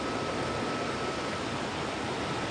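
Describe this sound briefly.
Rapids of a shallow rocky river: water rushing steadily over and between boulders, an even, unbroken rush.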